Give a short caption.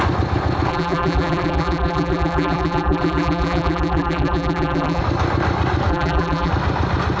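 Engine of a truck-mounted water-well drilling rig running steadily at an even speed, with a fast, regular pulsing beat.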